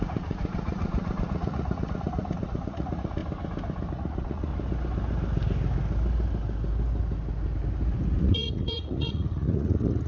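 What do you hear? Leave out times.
Công nông farm truck's diesel engine chugging steadily as it drives loaded with bricks.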